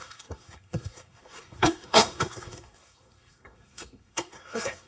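Scattered knocks and rustles of a cardboard box being handled and moved, loudest about two seconds in, with a few lighter knocks near the end.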